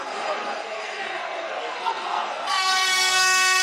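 Timekeeper's hooter sounding one loud, steady tone for a little over a second near the end, over voices and court noise at an indoor hockey match; it signals a stop in play.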